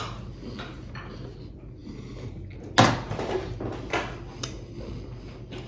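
Eating noises at a table: chewing, with scattered clicks and knocks of utensils. The loudest is a single sharp knock about two and a half seconds in.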